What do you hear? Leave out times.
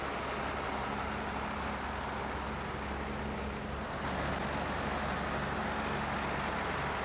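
Massey Ferguson 1200 articulated tractor's diesel engine working steadily under load while pulling a cultivator through the soil.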